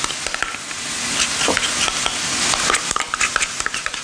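Greek yogurt being scraped out of a plastic tub into a glass bowl: a string of quick, irregular clicks and taps of the tub against the bowl.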